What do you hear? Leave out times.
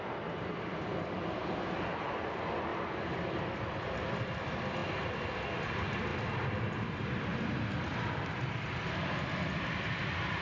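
Bombardier Global Express business jet taxiing, its two Rolls-Royce BR710 turbofans running with a steady jet rush and low rumble.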